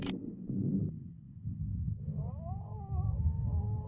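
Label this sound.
man screaming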